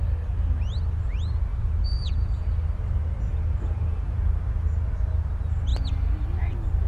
Back Ln, York, UK - Ryedale Show ... sheep dog trials ...
Sheep dog trials ... open lavaliers clipped to sandwich box ... background noises a plenty ... and plenty of comeby and stop there ...